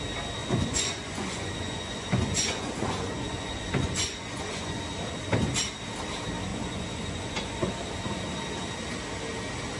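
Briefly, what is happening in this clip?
Grecon Dimter OptiCut S 90 XL optimizing crosscut saw running with timber feeding through.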